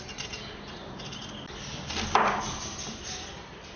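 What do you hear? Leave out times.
Kitchen knife cutting through a crispy fried breaded chicken strip: crackling crunches of the crust.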